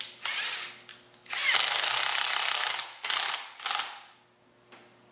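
Cordless drill-driver run in several short bursts, with a longer steady run about one and a half to three seconds in.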